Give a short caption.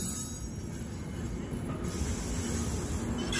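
NJ Transit passenger coaches rolling past over the rails.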